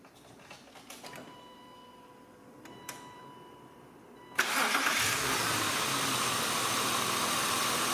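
BMW E36 engine being started with the key: a few faint clicks and a thin steady tone first, then about halfway through the engine cranks, catches at once and settles into a steady idle.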